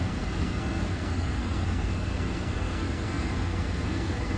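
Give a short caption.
Commercial Laars Pennant hydronic boiler's combustion fan and circulating pump running: a loud, steady hum with a strong low drone and several steady tones over it. The pump sounds horrible.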